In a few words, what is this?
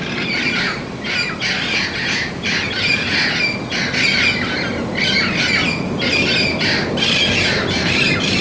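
parrot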